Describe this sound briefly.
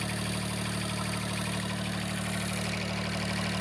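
Small marine diesel engine idling steadily.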